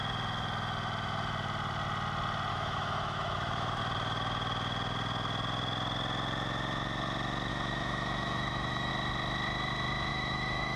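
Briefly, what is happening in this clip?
Yamaha TDM 850 parallel-twin engine under way.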